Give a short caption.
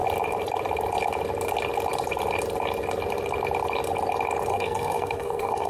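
Keurig K-Duo brewing a single-serve K-cup.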